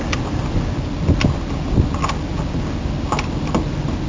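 A torque wrench being worked on the fitting of a dual oil filter mount: about six irregular metallic clicks and ticks from the ratchet and tool, over a steady low hum.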